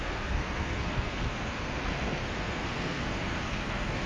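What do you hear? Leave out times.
Muddy floodwater rushing through a washed-out road and cascading over the broken edge of the pavement into the eroded gully, a steady rushing noise.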